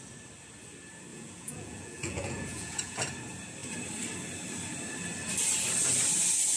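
Automatic toilet paper rewinder line running: a steady mechanical hum with a couple of faint tones, sharp clicks about two and three seconds in, and a loud hiss lasting about a second, starting a little over five seconds in.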